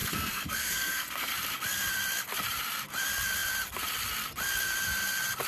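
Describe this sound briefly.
Remote-control model tractor's small electric motor and gearbox whining under heavy load as it tries to pull a loaded trolley, cutting in and out repeatedly, with fast clicking from the gears.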